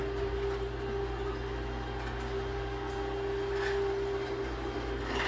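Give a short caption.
Electric motor of a homemade attic lift running steadily with a low hum and a steady whine, raising the lift basket, with a few short sharp knocks along the way.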